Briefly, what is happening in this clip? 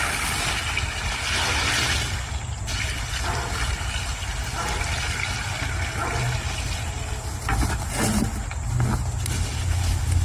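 Water poured from a plastic bucket onto a mound of wood chips.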